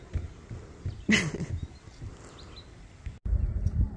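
A short, loud burst of a person's voice about a second in, over a faint outdoor background. After a sudden cut near the end, a louder low rumble takes over.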